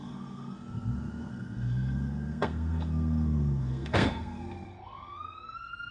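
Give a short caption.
Police siren winding up and wailing.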